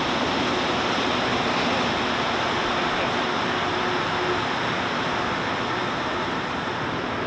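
Rubber-tyred Montreal Metro train running into a station platform: a loud, steady rushing noise, with a faint low hum that fades out about halfway through.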